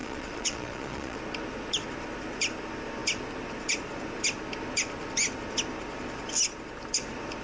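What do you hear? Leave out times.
Newly hatched bird chick peeping.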